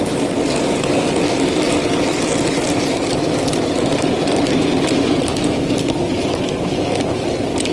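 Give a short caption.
Model railway goods wagons rolling along the track, heard from on board the moving train: a steady rumble of small metal wheels on rail.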